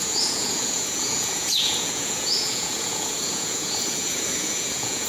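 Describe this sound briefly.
Rainforest ambience: a steady high-pitched insect drone.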